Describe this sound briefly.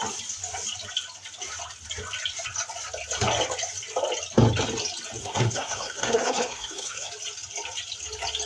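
Dishes being washed by hand in a sink: water splashing and dripping, with scattered clinks and knocks of pots, a plastic basin and mugs, a few of them louder.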